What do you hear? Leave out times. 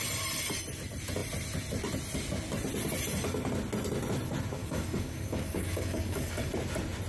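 Freight train of steel grain hopper cars rolling past at close range: a steady rumble of the wheels on the rails.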